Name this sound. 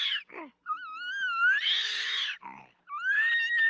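animal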